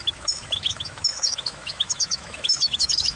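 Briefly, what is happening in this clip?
European goldfinch singing: a fast, continuous run of high chirps and short trills, in phrases broken by brief pauses.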